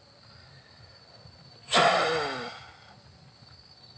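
A person's sudden heavy sigh about two seconds in: a burst of breath whose voice falls in pitch and fades away within a second.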